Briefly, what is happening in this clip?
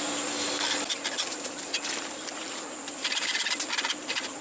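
Steel hand file scraping over a sonokeling (rosewood) machete handle in short, irregular strokes, with light metallic clicks and clinks.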